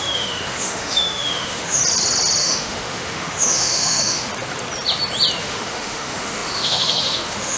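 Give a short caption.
Shallow stream running over stones, a steady rush of water.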